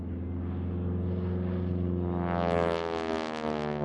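North American SNJ-6 Texan's nine-cylinder Pratt & Whitney R-1340 radial engine and propeller in an aerobatic pass. The sound grows loud and harsh about three seconds in, then its pitch falls as the plane goes away.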